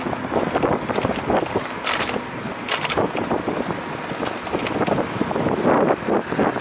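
Wind buffeting the microphone of a camera on a moving bicycle, an uneven rushing noise mixed with road noise, with a few brief hissing surges.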